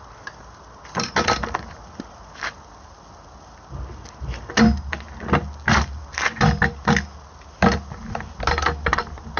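Sharp clacks and knocks of a kick scooter's wheels and deck striking a concrete path, scattered at first, then coming thick and fast from about five seconds in.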